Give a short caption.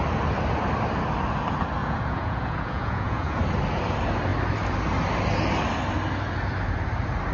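Road traffic on a city street: a steady wash of passing cars.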